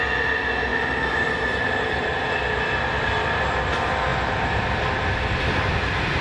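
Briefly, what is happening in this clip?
Diesel freight locomotives running with a steady low engine rumble as the train approaches.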